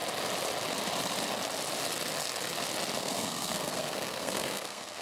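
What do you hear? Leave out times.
Hose water spraying heavily onto the polyester flysheet of a Quechua MH100 Fresh & Black dome tent to simulate heavy rain.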